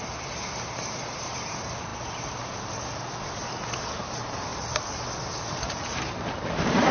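Petroleum-based ballistics gel burning and sizzling around a red-hot steel AK-74 style muzzle brake: a steady high hiss with a few sharp pops, fading near the end.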